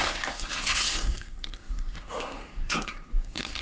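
Metal spade digging and scraping into stony, gravelly ground: a loud crunch of gravel at first, then quieter scraping and a few sharp strikes near the end.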